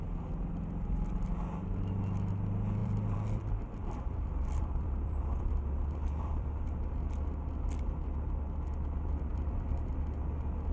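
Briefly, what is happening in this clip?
Engine and road noise of a moving vehicle, picked up inside the cab by a dashcam microphone, with the engine note shifting pitch a few times.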